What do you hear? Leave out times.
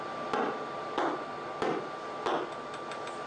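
Pulsar radio signal converted to sound, played over loudspeakers.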